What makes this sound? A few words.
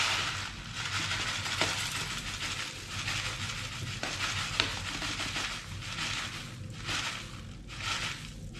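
pouring oats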